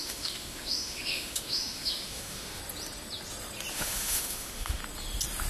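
Outdoor forest ambience with a high chirping call repeated about twice a second, which stops about halfway through. Later comes a brief rustle and a few low bumps.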